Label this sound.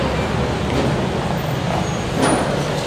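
mechanical rumble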